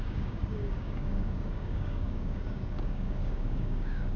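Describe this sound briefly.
Engine and road noise heard from inside a car's cabin as it drives slowly, with a few light clicks.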